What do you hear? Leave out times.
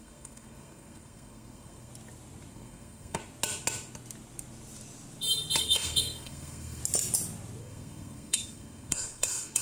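Scattered metal-on-metal clinks and knocks from the gear housing and spindle of an angle grinder's gear head being handled and set on a steel pipe.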